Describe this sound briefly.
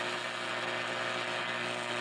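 Steady hiss and buzz of static from a Hallicrafters SX-28A shortwave receiver's speaker, with a low hum underneath, as its front-panel knob is turned off a station. Switching off the room light did not reduce this noise.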